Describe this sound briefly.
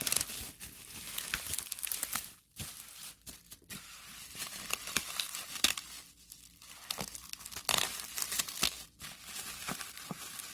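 Gift wrapping and packaging being torn and crumpled by hand.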